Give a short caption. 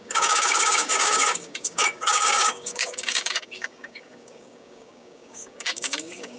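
Metal parts and hand tools being handled on a workbench: scattered clinks and knocks.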